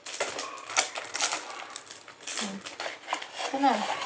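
A small cardboard box being handled and opened by hand: irregular light clicks, taps and rustles of the cardboard flaps and the packing inside.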